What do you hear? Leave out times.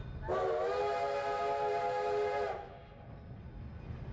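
Narrow-gauge steam train coach rolling along the track with a steady low rumble and scattered clicks.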